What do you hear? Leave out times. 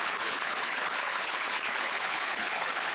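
Theatre audience applauding: dense, steady clapping that keeps up at an even level without a break.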